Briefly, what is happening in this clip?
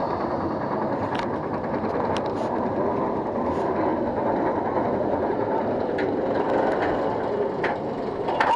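A B&M winged roller coaster train climbing its chain lift hill: the lift chain and train give a steady clattering rattle.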